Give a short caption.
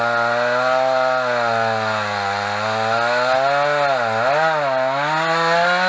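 Two-stroke chainsaw cutting into a wooden tree stump, its chain freshly sharpened. The engine runs at high revs throughout, its pitch dipping repeatedly as the chain bites into the wood and picking back up between cuts.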